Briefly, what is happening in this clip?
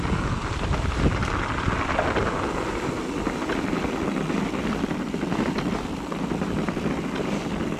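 Wind rushing over the microphone of a camera worn by a mountain biker, with knobbly tyres rolling on a dirt trail and the bike rattling and knocking over bumps.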